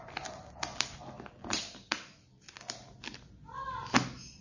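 Scissors snipping through the thick plastic wrapping of a compressed clothing bale: a handful of sharp, separate snips with light crinkling of the plastic between them. The wrap is tough and hard to cut.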